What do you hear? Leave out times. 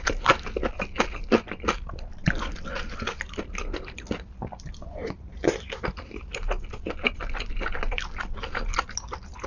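A person eating close to the microphone: dense, rapid wet chewing with crisp crunching bites, a mukbang-style stream of mouth sounds.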